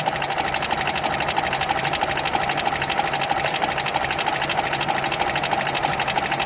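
1936 Alvis engine idling, heard close up under the open bonnet: a steady, fast, even mechanical ticking clatter.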